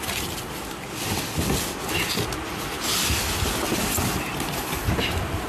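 A cardboard toy box being handled and opened: irregular light knocks, scrapes and rustles of cardboard and packing.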